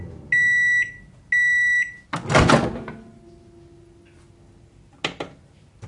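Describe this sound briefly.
Microwave oven running with a low hum that winds down as the cycle ends.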